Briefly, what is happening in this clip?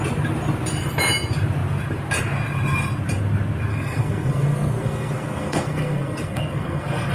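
A steady low rumble throughout, with scattered light clicks and knocks of motorcycle tyres, inner tubes and tools being handled as tyres are worked onto rims by hand.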